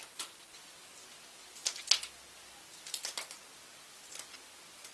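Fresh green beans snapping crisply as they are broken into short pieces by hand, about ten sharp snaps in irregular ones, twos and threes.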